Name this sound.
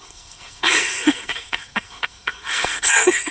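dog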